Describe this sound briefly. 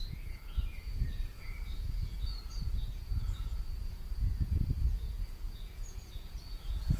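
Wind buffeting the microphone as an uneven low rumble in gusts, with faint scattered bird chirps and a thin steady high tone behind them.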